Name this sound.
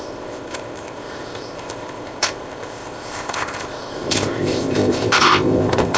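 printer parts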